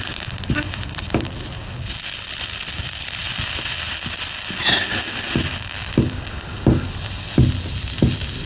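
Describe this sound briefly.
Soldering iron melting solder on a corner joint of a stained-glass panel's metal frame.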